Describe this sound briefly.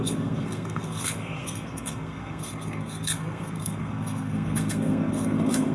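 Mi-8 helicopter heard from a distance.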